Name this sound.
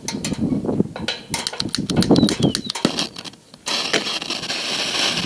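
torch striker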